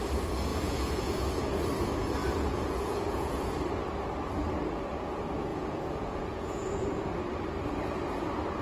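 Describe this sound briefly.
MTR M-Train electric multiple unit running in a tunnel, heard from inside the passenger cabin.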